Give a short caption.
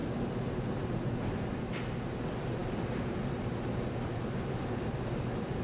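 2009 Ford E250 van's 4.6 V8 idling steadily at about 650 rpm, with cylinder 1's coil out and a pressure transducer in its plug hole, so that cylinder does not fire. The engine has a recurring misfire on cylinders 2 and 8.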